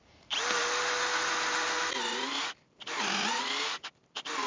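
Bosch GSB 185-LI 18 V cordless drill boring a 14 mm bit through a wooden board, in three runs. The first run is steady and drops in pitch near its end as the bit bites. The next two runs each slow under load and pick up again.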